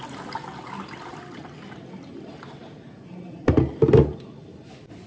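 Water pouring from an electric kettle into a cooking pot in a steady stream. About three and a half seconds in, two loud, dull thumps.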